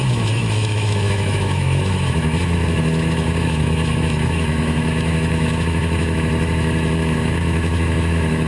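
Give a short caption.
Formula SAE race car's engine running at low, steady revs, heard close up from the car while it rolls slowly in gear.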